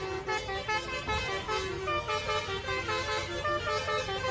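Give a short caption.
Telolet bus horn: a set of electric trumpet horns playing a fast, stepping, repeated tune.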